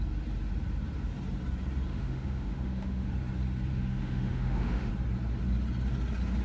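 Old diesel truck engine and exhaust running steadily, a continuous deep engine note.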